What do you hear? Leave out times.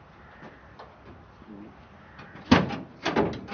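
The steel hood of a 1968 Chrysler 300 being unlatched and raised.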